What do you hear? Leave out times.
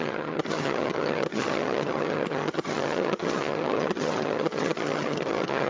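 Aerial fireworks going off in a continuous barrage.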